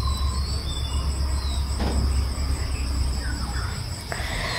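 Crickets chirping steadily over a low hum, with one sharp clink of a metal spoon against an aluminium pot about two seconds in.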